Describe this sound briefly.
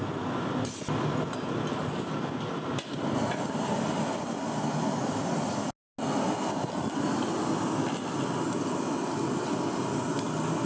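Street-food kitchen cooking noise: a steady, loud sizzle-like hiss with repeated metal knocks and clinks of utensils.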